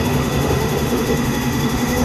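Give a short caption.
Steam locomotive D51 498 being turned on a turntable: a steady mechanical hum with hiss and faint whining tones as the turntable rotates with the engine on it.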